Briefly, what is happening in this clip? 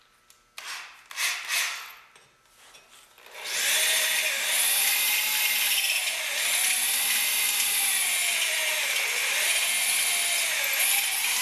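Electric drill with a step drill bit boring a 7/8-inch hole through a steel exhaust header pipe: a loud grinding cut with a wavering squeal as the bit chatters in the metal.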